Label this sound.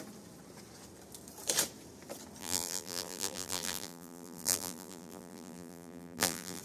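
clicks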